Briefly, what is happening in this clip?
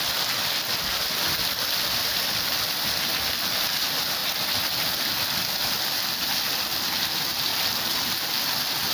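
Heavy rain pouring down steadily, a dense even hiss of drops hitting roofs and the street.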